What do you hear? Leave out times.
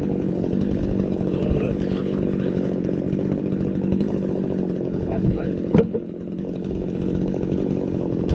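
Two-stroke chainsaw running at a steady idle.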